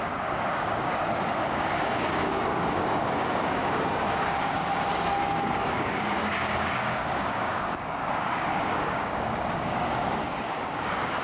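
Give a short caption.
Steady motorway traffic noise: heavy lorries and cars driving past, a continuous mix of tyre roar and diesel engines.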